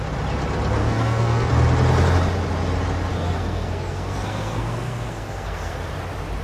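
Opel Blitz truck's engine running as the truck drives. It is a low hum that swells to its loudest about two seconds in and then slowly fades away.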